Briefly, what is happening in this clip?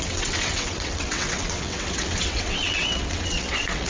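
Mice scurrying on a tiled floor and climbing over a wire-mesh cage trap: a light patter and scratching of claws, with a few short, faint squeaks.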